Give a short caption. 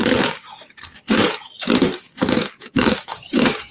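Hard ice being bitten and chewed close to the microphone.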